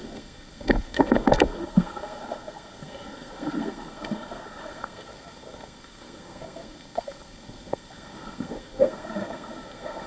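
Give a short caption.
Muffled underwater sound picked up by a GoPro in its waterproof housing: faint sloshing and gurgling water movement, broken by a handful of sharp knocks.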